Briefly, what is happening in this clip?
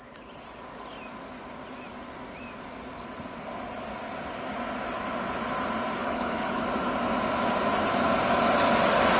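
ÖBB electric locomotives (two Rh 1144s and a Rh 1116) approaching and passing close.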